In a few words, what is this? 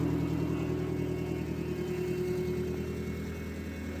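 skid steer engine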